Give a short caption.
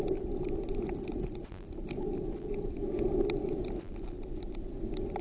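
Muffled rushing and sloshing of shallow reef water heard underwater, swelling and ebbing.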